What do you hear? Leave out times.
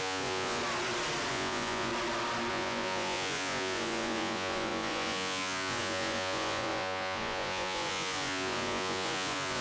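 Racing motorcycle engines at high revs.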